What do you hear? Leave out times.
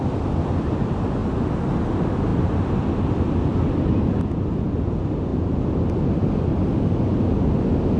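Ocean surf breaking and washing in, a steady rush of white water.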